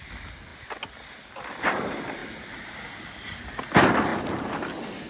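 Windsurf sail's film and fabric crinkling in two rustling bursts, about two and a half and almost four seconds in, as the rig is handled. A few faint clicks sound over a light background of wind.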